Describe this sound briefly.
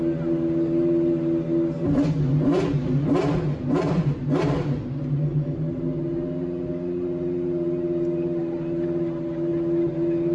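McLaren Solus GT's naturally aspirated V10 idling.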